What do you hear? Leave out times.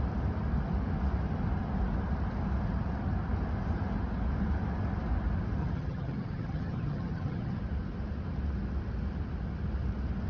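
Steady low rumble and rushing of an E5-series Shinkansen car running at speed, heard from inside the passenger cabin.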